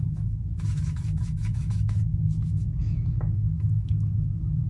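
Water brush scrubbing and dabbing in Sakura Koi watercolour pans: a run of faint, short, scratchy strokes about a second in and again near the end. A steady low hum runs underneath and is the loudest sound.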